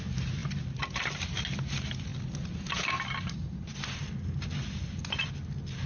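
Wood campfire crackling, with scattered sharp snaps of burning twigs and branches, the loudest about two and a half seconds in, over a steady low hum.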